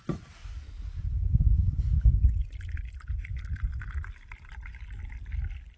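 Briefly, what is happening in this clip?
Coffee pouring from a stainless steel thermos flask into a wooden kuksa cup.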